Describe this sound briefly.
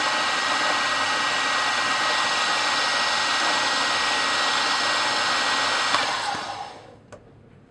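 Milling machine spindle running steadily with a small end mill cutting aluminum.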